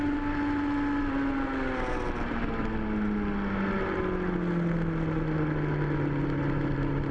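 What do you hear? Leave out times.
2003 Yamaha R1's inline-four engine running hard on a racetrack.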